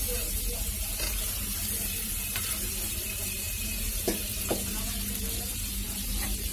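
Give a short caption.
Prawns frying in hot oil and onion masala in a metal karahi, sizzling steadily while a metal spatula stirs them, scraping and clicking against the pan at irregular moments.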